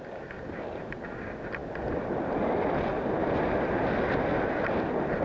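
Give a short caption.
A rider sliding downhill through tracked powder snow: a rushing hiss of snow under the feet mixed with wind buffeting the camera microphone.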